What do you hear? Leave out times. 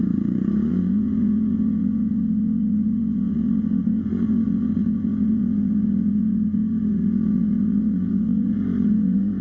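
Dirt bike engine running continuously under way on a trail, its pitch rising and falling as the throttle is worked.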